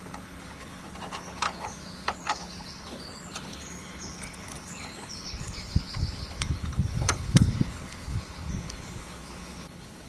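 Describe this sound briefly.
Scattered metallic clicks and taps as steel cable is fed through the pulleys of a casket lowering device's frame and its chain and snap-closures are handled, over a steady low hum.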